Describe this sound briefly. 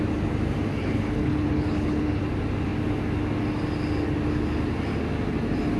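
Train of stainless-steel passenger carriages rolling slowly along the track: a steady low rumble with a constant hum.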